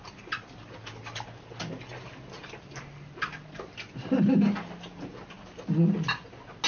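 Eating sounds at a dinner table: faint clicks of cutlery and plates, with short low closed-mouth "mm" hums of enjoyment about four and five and a half seconds in, and a sharp click of a utensil or dish near the end.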